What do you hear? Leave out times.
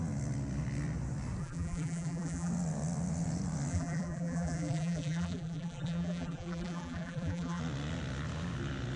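Several motocross bikes racing around the track out of sight, their engines making a steady drone that rises and falls as the riders throttle on and off.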